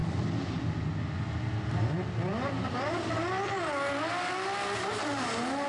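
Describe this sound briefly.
Nissan Skyline drag car launching side by side with another car and accelerating down the strip, its engine pitch climbing through the gears with a drop at each shift.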